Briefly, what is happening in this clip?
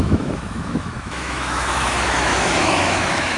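Road traffic.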